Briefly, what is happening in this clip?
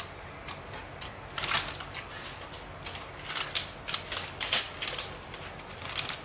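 Close-up eating and handling noises: irregular crinkling and clicking as chicken is chewed and a plastic glove and napkins are handled, over a steady low hum.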